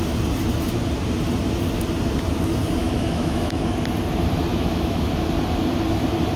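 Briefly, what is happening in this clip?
Metrolink commuter train in motion, heard from on board: a steady low rumble with a few faint clicks.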